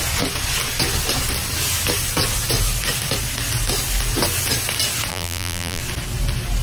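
A metal ladle stirring and turning chopped pork and crispy tofu cubes with onions in a stainless steel wok, over a steady frying sizzle. The ladle scrapes and clinks against the pan several times, irregularly.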